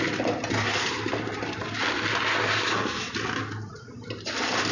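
A hand mixing chopped raw mango, gunda berries and garmar root with salt and turmeric in a large metal bowl: a wet rustling of the pieces with many small knocks against each other and the bowl, swelling and easing as the hand works.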